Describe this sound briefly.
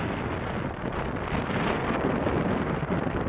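Steady wind noise on the microphone: an even rushing hiss with low buffeting.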